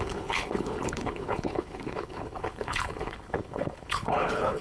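Close-miked chewing of Goobne Volcano spicy-glazed fried chicken drumsticks: wet mouth sounds broken by a few sharp crunches of the crispy skin, the loudest about three and four seconds in.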